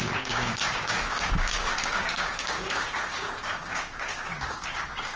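Applause: many hands clapping, fading gradually as it dies down.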